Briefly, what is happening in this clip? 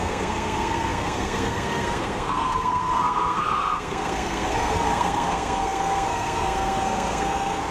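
Four-stroke 270 cc kart engine running at racing speed.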